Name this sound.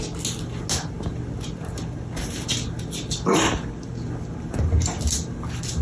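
dog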